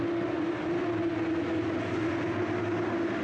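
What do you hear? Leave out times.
A steady mechanical hum, level and unchanging in pitch, from a running machine or vehicle that stays in place rather than passing by.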